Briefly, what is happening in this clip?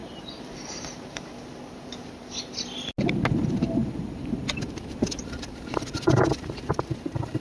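Gloved hands rubbing wood stain into a drilled pine tray with a rag.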